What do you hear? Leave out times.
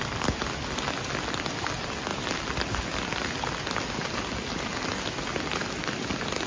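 Steady rain falling, with a continuous hiss and many individual drops pattering sharply.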